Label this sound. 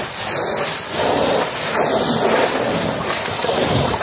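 pressure washer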